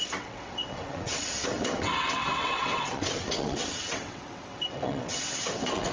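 Haas side-mount tool changer at work: two pulses of motor whine about four seconds apart, with several short, sharp bursts of air hiss between them, as a tool is swapped into the spindle.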